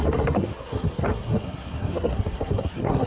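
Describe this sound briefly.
Bobcat compact track loader's diesel engine running as the machine drives and works dirt, with a steady mechanical whine under it. Loud, irregular rushes of noise break in repeatedly.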